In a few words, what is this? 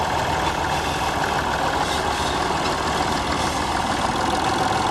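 tractor engine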